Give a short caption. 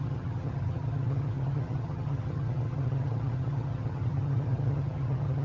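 Classic Cadillac V8 engines idling steadily, a loud even low hum.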